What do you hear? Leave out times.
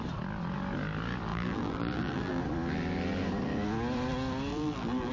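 Yamaha YZ125X two-stroke single-cylinder dirt bike engine running under way, its revs climbing and dropping repeatedly.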